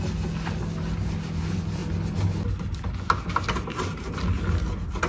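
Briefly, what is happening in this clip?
Damp cloth wiping the inside and door frame of a microwave oven by gloved hands.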